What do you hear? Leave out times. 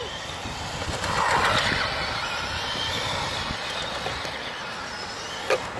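Radio-controlled lowrider truck's black sport can electric motor whining, with its tyres running on asphalt.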